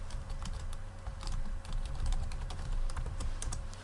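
Typing on a computer keyboard: quick, irregular key clicks over a low steady hum.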